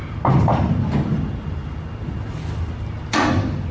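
Hollow clunks and knocks on an aluminum boat hull and its angle-iron framing as a Sea-Doo 787 two-cylinder engine is carried over it and lowered in. There are two quick knocks about half a second in, a lighter one near one second, and a louder clunk a little after three seconds as the engine is set down.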